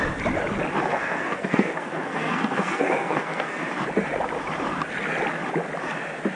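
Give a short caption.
River water rushing and lapping around a kayak, with many small splashes against the hull.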